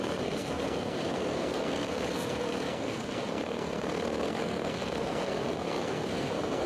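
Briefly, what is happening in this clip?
KTM 620 LC4 single-cylinder four-stroke motorcycle engine running steadily under load as the bike rides across sand.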